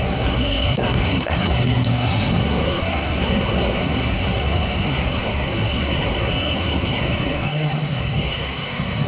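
Gas pump nozzle clicking and knocking into a car's fuel filler neck between about a half and one and a half seconds in, then gasoline pumping into the tank with a steady low rushing hum.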